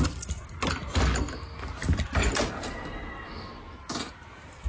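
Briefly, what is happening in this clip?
Clicks, knocks and rattles as the door of a 1971 VW Beetle is opened by its push-button handle.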